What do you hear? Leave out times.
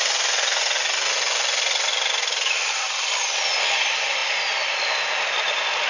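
International Harvester Turbo farm tractor's diesel engine at full power pulling a weight-transfer sled, loud and steady.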